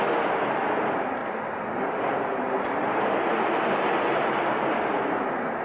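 Snow-storm wind blowing as a steady rushing noise, easing a little about two seconds in and then building again.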